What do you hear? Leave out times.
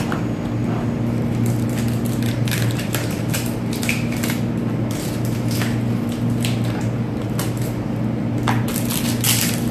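Unboxing handling: scattered clicks, knocks and rustles as packaging and loose parts are picked up and set down on a wooden table.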